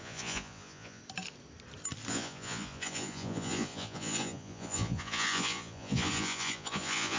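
Metal spoon scraping through soil and clinking against rock in short, irregular strokes while digging out mushrooms.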